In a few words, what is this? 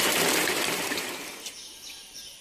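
stream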